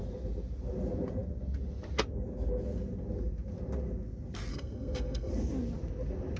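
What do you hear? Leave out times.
A vehicle running with a steady low rumble.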